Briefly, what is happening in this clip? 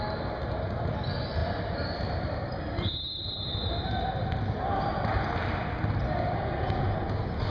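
Basketballs bouncing on a hardwood gym floor during play, with shouts and chatter from players and onlookers in a large, reverberant gym.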